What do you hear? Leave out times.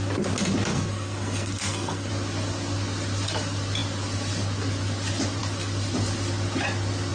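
Manual hot foil stamping press being worked.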